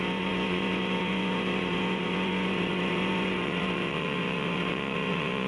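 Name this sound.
brush cutter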